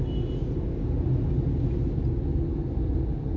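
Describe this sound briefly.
Steady low rumble of a vehicle travelling along a road: engine, tyre and wind noise with no let-up.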